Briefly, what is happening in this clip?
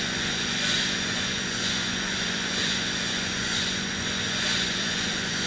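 Two air-resistance rowing machines' fan flywheels whirring steadily.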